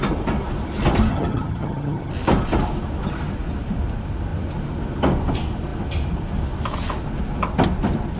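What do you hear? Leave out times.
JR Shikoku 8000 series train running: a steady low rumble of wheels on rail.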